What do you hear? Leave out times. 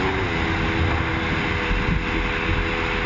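Motorcycle engine heard from the bike itself while riding at speed, with a continuous rush of wind and road noise.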